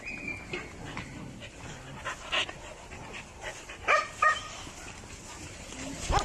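Puppies playing: panting, with a few short, high yips, two of them close together about four seconds in.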